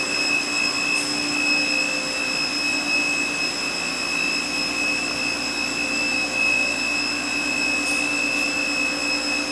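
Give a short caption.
Rüsch RDU320/600 sawing and drilling line running.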